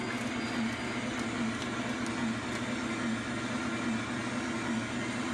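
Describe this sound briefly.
Loud, steady wash of electric guitar noise and amplifier drone through effects pedals.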